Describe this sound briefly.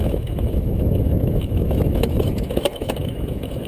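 Mountain bike descending a rocky trail, heard from a chest-mounted camera: tyres rumbling and clattering over stone and gravel, with rattles and knocks from the bike and wind buffeting the microphone.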